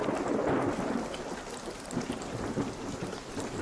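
Rain ambience with a roll of thunder that swells in at the start and slowly fades away over the next few seconds.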